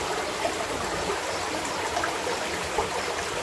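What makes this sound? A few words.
stream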